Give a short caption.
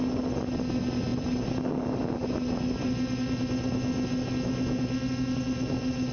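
Multirotor drone's electric motors and propellers humming steadily, heard from the onboard GoPro, with wind hiss.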